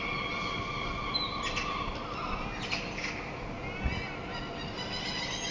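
Gulls calling outdoors: a high held note for the first couple of seconds, then a quick string of short calls about four to five seconds in, over a faint background hum.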